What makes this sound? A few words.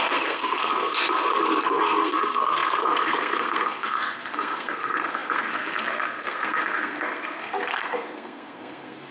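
pouring liquid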